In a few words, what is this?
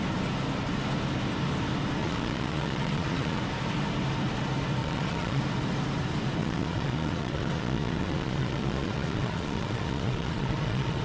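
machine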